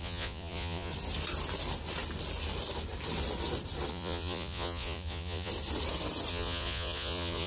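Water spraying from a garden hose wand onto bare soil: a steady hiss with light pattering, getting a little louder about six seconds in.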